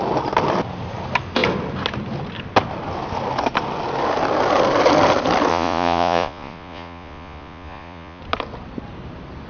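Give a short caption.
Skateboard wheels rolling on rough pavement, with repeated sharp pops and clacks of the board against the ground from trick attempts.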